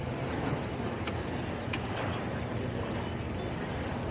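Towboat's outboard engine idling steadily, with a couple of sharp clicks.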